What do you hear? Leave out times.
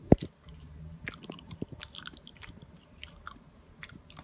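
Close-up chewing of a peeled banana.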